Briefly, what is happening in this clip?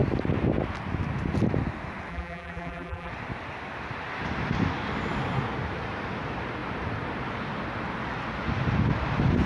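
Wind buffeting the microphone in uneven gusts of low rumble, over a steady city-street background of traffic.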